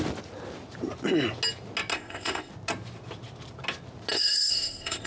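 Steel hand tools clinking and knocking on a concrete floor, with scattered small clicks and one loud ringing clank of a wrench about four seconds in.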